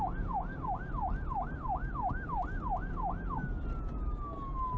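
Emergency vehicle siren in a fast yelp, its pitch sweeping up and down about two and a half times a second over a low rumble. About three and a half seconds in it changes to one long, slowly falling tone.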